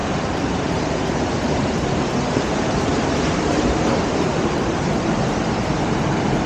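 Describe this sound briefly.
Ocean surf washing onto the beach, a steady rushing noise.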